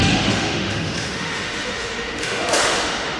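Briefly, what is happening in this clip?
Ball hockey play in an echoing indoor rink: sharp knocks of sticks and ball.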